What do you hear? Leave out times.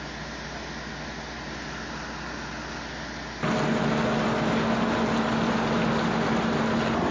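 An engine-driven generator running steadily, with a constant low hum and a few steady tones.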